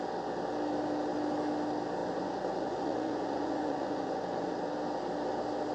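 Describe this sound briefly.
Breville Nespresso Vertuo Next coffee machine running mid-brew as it spins the capsule and pumps water through it: a steady mechanical hum with a low tone that keeps breaking off and coming back.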